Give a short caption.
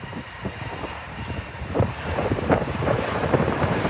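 Jet airliner taking off, its engines' noise building to a steady loud rumble as it lifts off and climbs away. Wind buffets the microphone in gusts.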